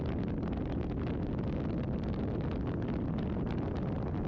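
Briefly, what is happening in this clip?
Dodge Ram 3500 pickup driving on a dirt road, heard from a hood-mounted camera: steady, loud wind rumble on the microphone over the low drone of the truck and its tyres, with frequent small ticks.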